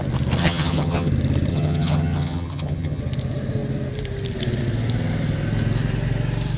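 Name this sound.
candy wrapper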